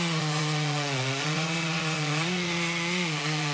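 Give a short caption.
Two-stroke chainsaw running at high revs while cutting wood, its pitch dipping again and again as the chain bites.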